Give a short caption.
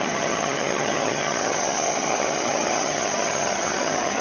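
Bissell ProHeat 2X Revolution Pet Pro upright carpet cleaner running steadily.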